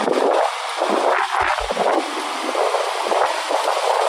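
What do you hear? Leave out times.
Wind gusting across the microphone outdoors, with rustling handling noise, coming and going unevenly.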